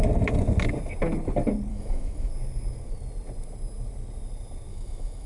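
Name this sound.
car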